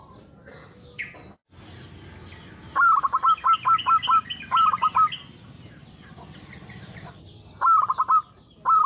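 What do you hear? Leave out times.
Zebra dove (perkutut) giving its rapid staccato coo.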